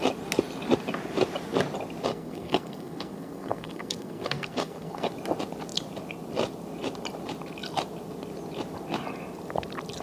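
Close-miked eating of king crab: chewing mixed with the small, irregular cracks, clicks and scrapes of cooked crab shell being picked apart by hand.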